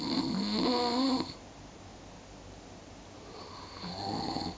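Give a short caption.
Snoring in a slow, regular rhythm.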